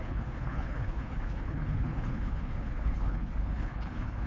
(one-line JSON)
{"title": "while windows are open, Maribor, Slovenia - riots", "date": "2012-11-26 18:03:00", "description": "people demonstrating and calling ”gotof je” to the mayor and city government, a lot of pyrotechnics were used at the time", "latitude": "46.56", "longitude": "15.65", "altitude": "285", "timezone": "Europe/Ljubljana"}